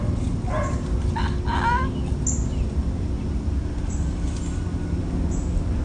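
A puppy gives a few short, high whines in the first two seconds, over a steady low hum.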